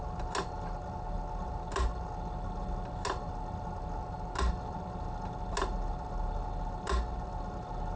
Sound effects > Other mechanisms, engines, machines
COMAv-Blue Snowball Microphone, MCU Projector, Film, Switch, 8mm, Super 8 Nicholas Judy TDC
Bell and Howell 8mm-Super 8 film projector switching from 8mm to super 8 and back.